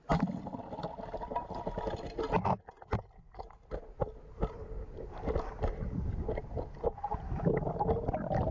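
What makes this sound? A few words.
water splashing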